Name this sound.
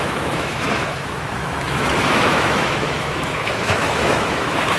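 surf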